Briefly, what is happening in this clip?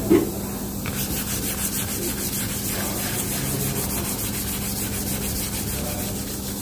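Sandpaper rubbed back and forth over a painted body panel, sanding away a patch of wrinkled, lifted paint.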